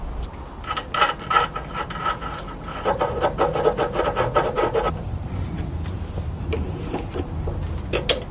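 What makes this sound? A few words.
lathe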